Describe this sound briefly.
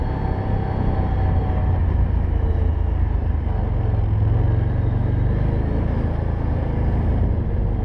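ATV (quad) engine running steadily while the quad rides along at an even speed, a continuous low rumble.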